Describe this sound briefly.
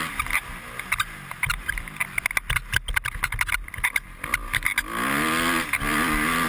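Honda CRF250R four-stroke single-cylinder engine being ridden hard, revving up and dropping back again and again through the track's corners and straights. Wind buffets the helmet camera, and there are frequent clicks and squeaks from the helmet visor over bumps.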